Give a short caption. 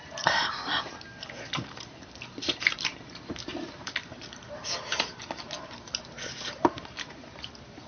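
Two people eating soft-braised chicken feet adobo by hand, close to the microphone: wet chewing and mouth sounds.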